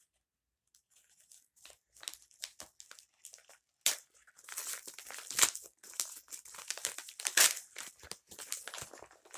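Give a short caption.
Packaging being unwrapped by hand: wrapping crinkling, crumpling and tearing in irregular crackles.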